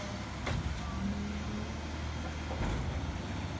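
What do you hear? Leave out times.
CNG Autocar WXLL McNeilus front-loader garbage truck running while its Curotto Can arm dumps a roll-out cart.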